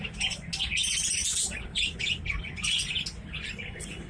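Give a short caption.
A flock of budgerigars chirping and chattering, with many short high chirps.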